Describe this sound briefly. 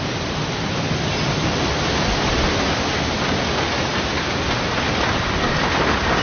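A hailstorm: rain and hail coming down hard as a dense, steady hiss.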